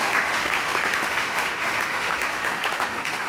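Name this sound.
applause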